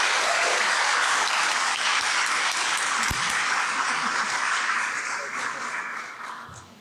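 Audience applauding: a steady spell of clapping that dies away near the end.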